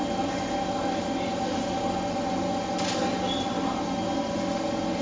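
Steady hum inside an SMRT C151 train car standing at a station platform, with one short click about two and a half seconds in.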